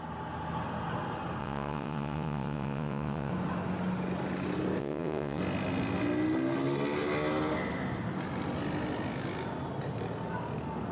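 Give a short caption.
Steady outdoor rumble of city traffic and a jet airliner overhead.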